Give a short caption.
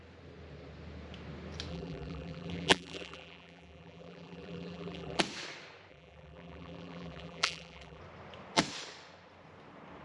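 Piexon pepper gun firing.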